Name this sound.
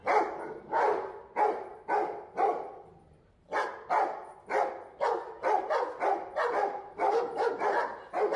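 dog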